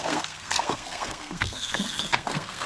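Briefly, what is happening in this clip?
Water splashing at the surface as a hooked dolphinfish thrashes beside a boat, with wind buffeting the microphone.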